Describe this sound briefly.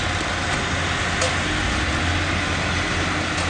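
Heavy diesel earthmoving machinery running steadily at a land-filling site.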